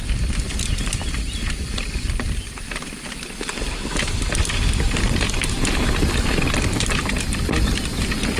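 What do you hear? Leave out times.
Mountain bike being ridden, heard from a GoPro: wind noise on the microphone that swells and eases, over tyre noise and frequent small clicks and rattles from the bike.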